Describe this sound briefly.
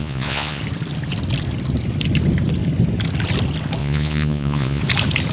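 Wind buffeting the microphone over the sound of choppy sea water lapping and splashing against a small drifting outrigger boat, with scattered short splashes and knocks.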